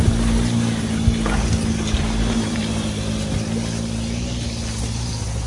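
Car engine running steadily, a low even hum that neither rises nor falls.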